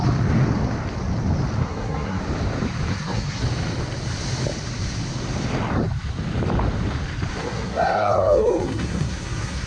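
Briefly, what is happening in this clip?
Wind rushing over an action camera's microphone during a fast downhill ski run, a steady loud noise with a low rumble, mixed with skis hissing over wet snow.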